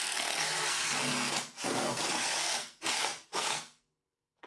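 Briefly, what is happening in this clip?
Power drill driving pocket-hole screws into Baltic birch plywood, in several separate runs.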